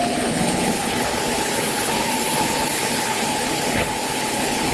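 Homemade turbojet engine with a radial turbine, running: a steady jet roar with a whine that rises a little in pitch over the first two seconds, then holds.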